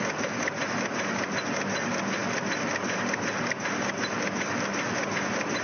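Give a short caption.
Heidelberg Speedmaster XL105-6 LX2 sheetfed offset press running, a steady, dense mechanical din with a fast, even ticking clatter.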